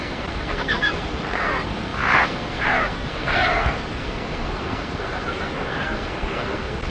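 Birds calling faintly: a series of short, downward-sweeping calls, bunched in the first half and sparser later, over a soft steady hiss.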